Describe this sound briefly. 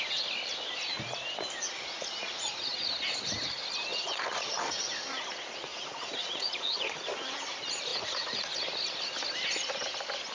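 Many wild birds chirping and calling at once, with insects buzzing in steady stretches over them.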